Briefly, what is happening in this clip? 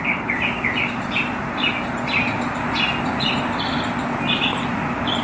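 Repeated short, high chirping calls in quick clusters, over a steady low hum and outdoor background noise.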